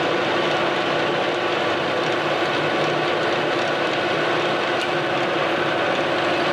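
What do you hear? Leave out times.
Metal lathe running steadily with a constant hum, taking a light turning cut on a new shaft.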